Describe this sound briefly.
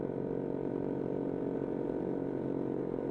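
Honda CB150R's single-cylinder engine running under way, heard from the rider's seat, mostly steady at cruise.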